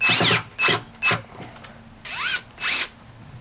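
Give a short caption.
Cordless drill driving screws into a boat trailer bunk board: about eighteen short trigger pulls, each a whine that rises in pitch as the motor spins up and drops as it stops.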